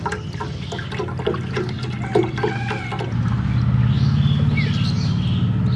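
Milk being poured from a plastic jug into an aluminium pot, splashing and trickling as the jug empties. A steady low hum comes in about three seconds in.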